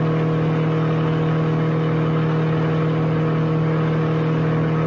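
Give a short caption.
Large engine running steadily at a constant speed, a loud even drone that holds the same pitch throughout.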